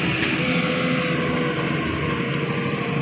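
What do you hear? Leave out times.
Doosan 140 wheeled excavator's diesel engine running steadily under load as the bucket digs into soil.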